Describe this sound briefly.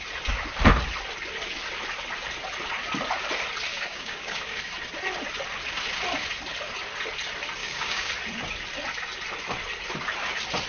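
Water pouring and splashing on a tiled bathroom floor during a dog bath, with a few scattered knocks.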